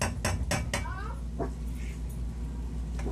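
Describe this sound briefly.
A cooking utensil knocking against a pan of frying rice.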